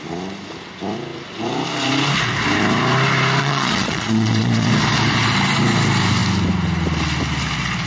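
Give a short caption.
Subaru BRZ's flat-four engine, breathing through a 3-inch single-exit aftermarket catback exhaust, being revved and accelerated hard. The exhaust note climbs and falls in pitch several times as the car drives around and past.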